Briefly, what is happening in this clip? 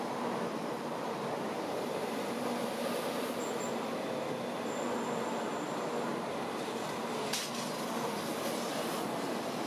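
A Tokaido Shinkansen train pulls into the platform and rolls past close by with a steady rumble and hum.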